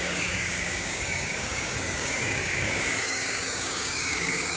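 High-pressure wand of a self-serve car wash spraying soapy water onto a car's door and window: a steady hiss of the jet.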